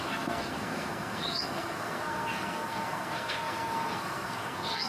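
Outdoor ambience with a bird calling: a short rising chirp twice, a few seconds apart, over a steady background hiss. A single sharp click right at the start and a faint steady tone in the middle.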